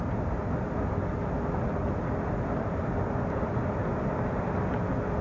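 Steady low rushing roar of steam and volcanic gas jetting from a crater vent, with a faint steady hum running through most of it.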